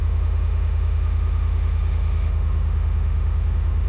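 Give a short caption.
Cadillac Escalade's 6.2-litre V8 idling, a steady low rumble heard from underneath the truck.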